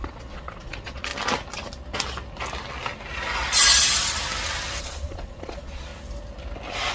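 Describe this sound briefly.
Plastic sample bag crinkling and rustling with a few sharp clicks.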